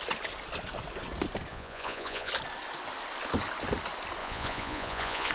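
Water splashing and sloshing around a kayak as it moves on the river, with a few sharp knocks: two close together past the middle and one near the end.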